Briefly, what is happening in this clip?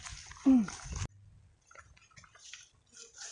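Footsteps and rustling vegetation as a person walks through grass and brush.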